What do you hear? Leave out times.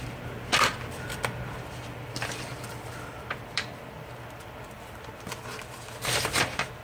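Scissors and paper-kit packaging being handled.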